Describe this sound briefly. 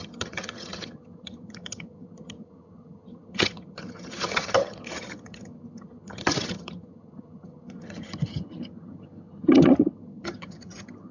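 Clear plastic packaging crinkling and tearing in irregular bursts, with a few sharp clicks.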